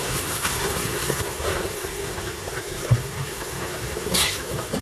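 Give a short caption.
Hot oil sizzling in a frying pan as fried tugun are lifted out onto a plate, with a few light clicks of the fork.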